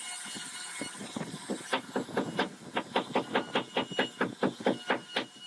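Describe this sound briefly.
CNC router spindle cutting into a wooden board, a steady machine noise with a high tone.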